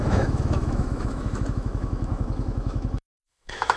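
KTM Duke motorcycle's single-cylinder engine running while riding, an even low pulsing that fades slightly. It cuts off abruptly about three seconds in, and after a short silence a louder rushing noise starts near the end.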